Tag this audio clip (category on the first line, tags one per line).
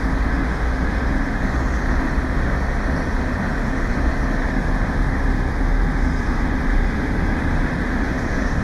Soundscapes > Nature
phenological-recording
sound-installation
data-to-sound
modified-soundscape
raspberry-pi
nature
field-recording
Dendrophone
artistic-intervention